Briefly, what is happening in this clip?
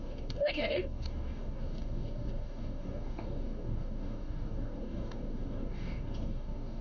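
Steady low hum inside a car cabin, with faint eating sounds from a burger being bitten and chewed.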